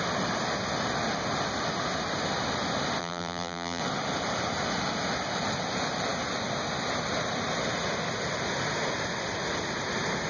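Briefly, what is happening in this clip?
River cascade, with white water rushing steadily down a series of rock ledges.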